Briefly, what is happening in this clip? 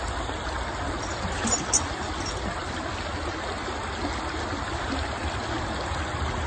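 Small woodland stream running over rocks in shallow riffles, a steady rushing babble of water.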